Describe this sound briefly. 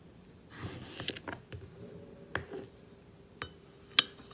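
Ceramic teacup and glass sugar jar clinking while sugar is put into the cup.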